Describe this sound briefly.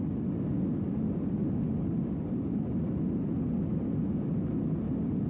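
Airbus A320 jet engines at takeoff thrust heard from inside the cabin during the takeoff roll: a loud, steady, deep rushing noise.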